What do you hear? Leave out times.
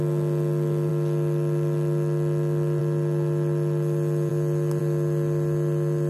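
Steady low hum with a stack of overtones from a 2.1 multimedia PC speaker set.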